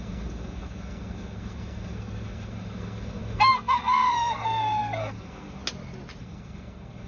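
A gamecock rooster crows once, a call of under two seconds that drops in pitch at the end. A single sharp click follows, over a low steady hum.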